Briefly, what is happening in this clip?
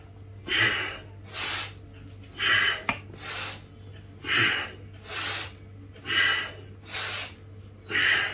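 A man breathing forcefully through his squats.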